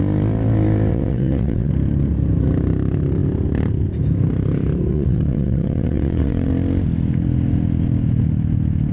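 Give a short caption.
Off-road trail motorcycle engine running under the rider.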